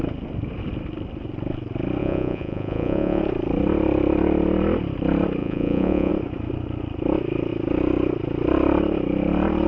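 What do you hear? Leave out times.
Enduro motorcycle engine running under load on a rough dirt trail.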